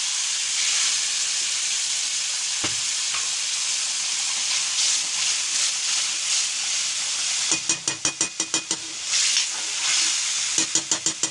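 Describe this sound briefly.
Kadhi mixture of buttermilk and gram flour sizzling and hissing in hot oil in a kadai, just poured over the tempered spices.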